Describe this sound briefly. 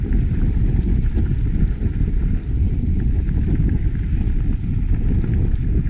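Wind rushing over the microphone during a fast mountain bike descent: a steady low rumble, with faint ticks and rattles from the bike over rough ground.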